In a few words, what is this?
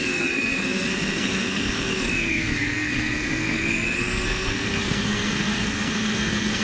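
electric chainsaw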